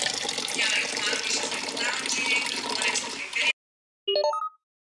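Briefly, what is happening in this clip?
Water from a refrigerator door dispenser pouring steadily into a pink insulated tumbler.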